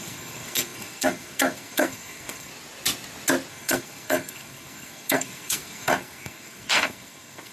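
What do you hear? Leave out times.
Machete chopping and trimming split bamboo strips.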